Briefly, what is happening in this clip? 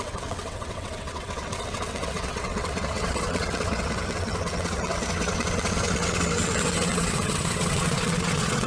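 English Electric Class 50 diesel locomotive pulling away under full power.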